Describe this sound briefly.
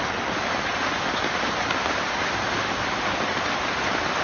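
Steady rain falling on trees and broad leaves, an even hiss that holds without a break.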